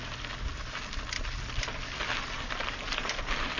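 Bicycle tyres rolling over sandy gravel: a steady crunching hiss with scattered small clicks and pops from the stones, over a low steady rumble.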